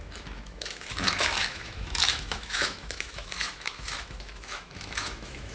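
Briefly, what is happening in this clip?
Doritos tortilla chips being crunched and chewed fast, mouthful after mouthful: dense, irregular crunching.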